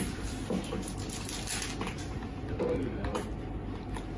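Hands tapping, pushing and scuffing on giant hollow plastic toy eggs: a few scattered light knocks and rubs.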